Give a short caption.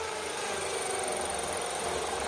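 Corded drill converted to run on an 18-volt Makita battery, boring a 3.5 cm hollow core bit into a concrete block, the bit grinding through the concrete.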